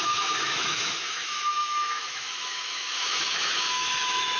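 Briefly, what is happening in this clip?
Narrow-gauge steam locomotive hissing loudly as steam escapes while it pulls past.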